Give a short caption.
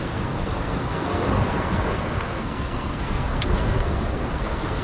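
Ocean swell surging and washing against the foot of a sea cliff, a steady rush of surf with wind buffeting the microphone. A few faint clicks sound here and there.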